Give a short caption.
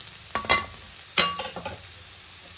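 Food sizzling as it fries in a pan, stirred with a spoon that taps and scrapes against the pan many times.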